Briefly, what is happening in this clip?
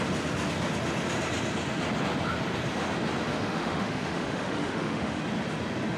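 Covered hopper cars of a freight grain train rolling past: a loud, steady rumble and clatter of steel wheels on the rails.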